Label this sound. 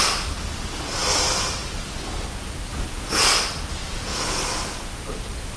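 breathing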